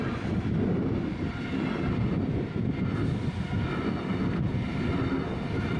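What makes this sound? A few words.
freight train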